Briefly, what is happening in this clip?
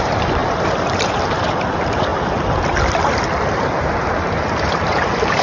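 Shallow river running over gravel, a steady rush of water.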